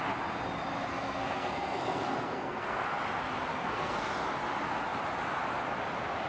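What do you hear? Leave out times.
Motorway traffic of lorries and cars passing below, a steady rush of tyre and engine noise.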